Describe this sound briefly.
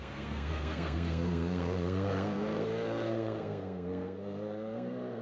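Rally car engines revving hard, pitch climbing and falling again and again as the cars accelerate and brake to warm their tyres and brakes.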